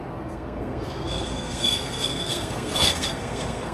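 Steady grocery-store room noise, a low hum, with a thin high-pitched squeal that comes and goes from about a second in, and a short click about three seconds in.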